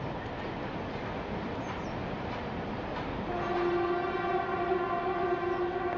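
A steady noisy rumble. A little over halfway through, a long, steady horn-like tone with a rich stack of overtones sets in and holds.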